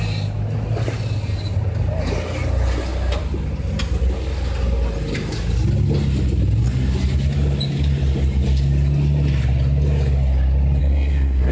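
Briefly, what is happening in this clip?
Engines of lifted 4x4 trail trucks running at low speed as they crawl over a rocky trail.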